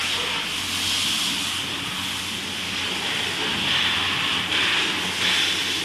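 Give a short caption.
A pressure-washer jet spraying water against a car's wheel and lower body, giving a steady hiss that swells and eases slightly as the spray moves. A steady low hum runs underneath.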